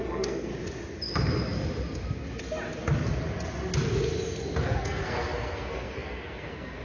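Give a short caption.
A basketball bouncing on a hardwood gym floor.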